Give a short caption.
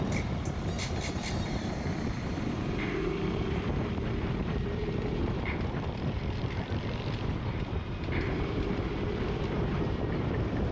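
Yerf-Dog go-kart's 390 cc Honda single-cylinder engine running steadily at speed over a dirt track, with dense rough noise and scattered light clicks and rattles.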